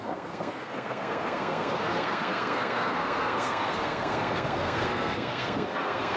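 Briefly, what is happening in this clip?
Fokker 70's two rear-mounted Rolls-Royce Tay turbofans running as the jet touches down and rolls out.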